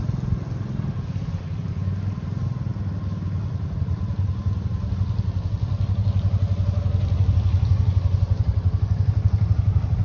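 Small motor scooter's engine running close by with a fast low pulse, growing louder over the second half as it comes alongside.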